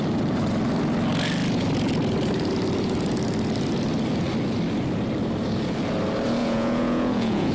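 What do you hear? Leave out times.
A steady stream of cruiser and touring motorcycles passing close by, their engines running loudly and continuously, with a few rising revs as bikes go past.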